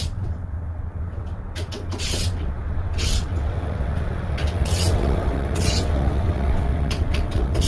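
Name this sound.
ratchet wrench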